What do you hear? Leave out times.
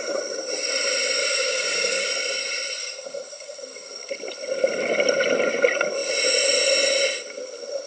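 Scuba diver breathing through a regulator underwater, about five breaths. Each exhale is a rumbling burst of exhaust bubbles, and each inhale is a high hiss from the regulator.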